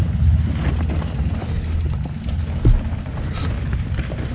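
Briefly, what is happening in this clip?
Scott Gambler 720 downhill mountain bike rolling down a dirt singletrack: a steady low rumble from the tyres, with the rear freehub ticking fast while coasting.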